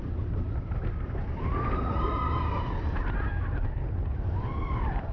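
Mine-train roller coaster running along its track, with steady low rumble and wind buffeting the microphone. Two long high cries that rise and fall in pitch are heard, one about one and a half seconds in and a shorter one near the end.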